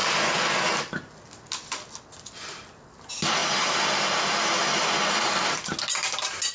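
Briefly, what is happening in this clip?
Electric heat gun blowing steadily, heating the connector's solder joints on an ECU circuit board until the connector can be pried off.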